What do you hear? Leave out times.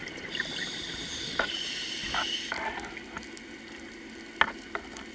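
Scuba diver breathing through a regulator underwater.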